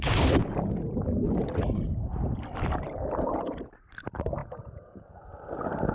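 A person plunging feet-first into deep water from a cliff: a sharp splash on entry, then low rumbling and bubbling heard from underwater. Near the end comes a second stretch of underwater bubbling.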